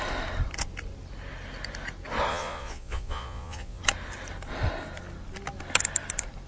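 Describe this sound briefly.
Scattered light clicks and rattles of a power drill being handled without its motor running, as it is readied to drill into a concrete block wall, over a low steady rumble.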